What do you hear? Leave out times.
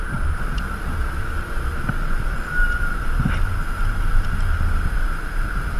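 Wind buffeting the microphone of a body-mounted action camera during a rappel down a building face: an uneven low rumble with irregular thumps, over a steady high hum.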